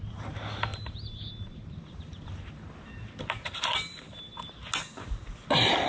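A few faint, sharp clicks, the sharpest about three and a half seconds in, from handling a scoped air rifle on its bipod, then a brief rustle near the end.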